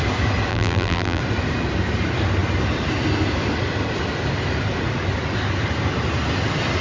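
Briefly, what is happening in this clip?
Double-stack intermodal freight cars rolling past: a steady rumble of steel wheels on rail.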